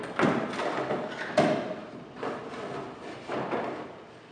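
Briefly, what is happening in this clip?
Wooden knocks, thumps and scrapes as a person shifts about on top of a wooden dresser and handles loose drawer panels against its mirror frame and the wall.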